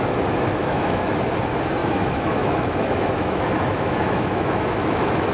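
A 1977 KONE inclined elevator car travelling up its inclined track, with a steady, even running noise from the car and its track.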